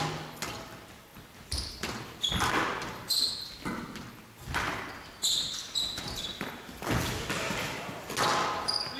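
Squash rally: the ball cracks off rackets and the court walls about once a second, with short high squeaks of players' shoes on the court floor.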